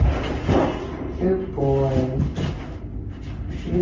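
A woman's short wordless hum or murmur, with faint quick scuffling noises around it.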